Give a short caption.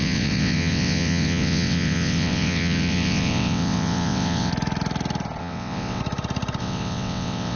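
Small boat engine running steadily under way, with water rushing along the hull.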